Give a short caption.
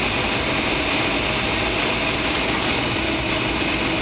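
Steady engine drone and rushing airflow inside the cabin of a Boeing 737-800 descending on approach to land.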